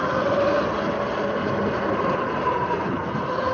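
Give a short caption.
Sur-Ron X electric dirt bike under way, its motor and drivetrain giving a steady whine that rises and falls in pitch with speed, over tyre and wind noise.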